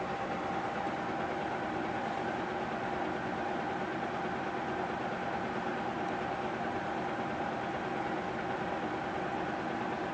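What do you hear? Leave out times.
Mitsubishi Fuso 2PG-MP38FK city bus's diesel engine idling steadily, heard from inside the bus.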